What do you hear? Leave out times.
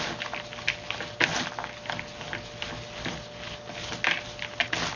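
Rubber-gloved hands tossing and squeezing julienned radish coated in wet red chili powder in a plastic basin: a continual wet squishing and rustling made of many small irregular clicks.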